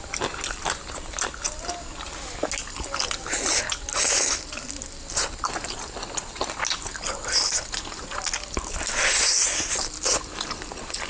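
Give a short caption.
Close-miked eating: irregular crunchy bites and wet chewing of grilled chicken wing and spicy salad.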